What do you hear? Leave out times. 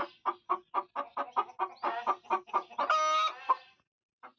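Domestic hen cackling after laying an egg.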